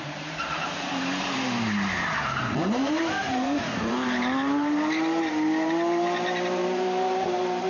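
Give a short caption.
BMW 3 Series rally cars driven flat out through bends: the engines rev high, drop and climb again over and over through gear changes and lifts, with tyres squealing as the cars slide sideways.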